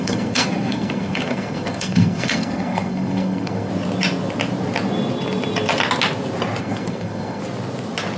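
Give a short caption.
Plastic clicking as the outer shell of a JBL Flip 2 Bluetooth speaker is pried and pulled off its body: scattered sharp clicks, some in quick little clusters.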